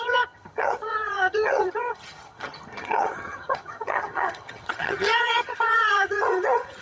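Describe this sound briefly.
A mixed-breed dog howling.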